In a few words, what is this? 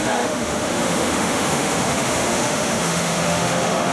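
logging truck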